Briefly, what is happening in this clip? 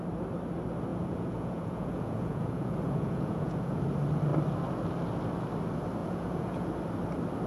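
Road traffic.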